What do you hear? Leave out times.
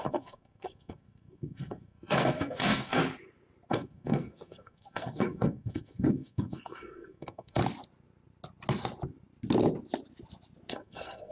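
Hands opening a trading card box and handling the cards inside.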